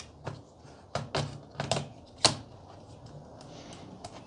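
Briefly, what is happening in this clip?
Sony VAIO laptop battery being slid into its bay on the underside of the laptop: a quick run of irregular plastic clicks and knocks.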